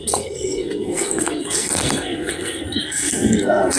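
A few light clinks and clicks, the sharpest about halfway through, over steady low background noise, with faint voices near the end.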